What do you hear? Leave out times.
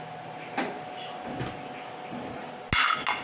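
Kitchenware being handled: a few scattered clinks and knocks of dishes and pots.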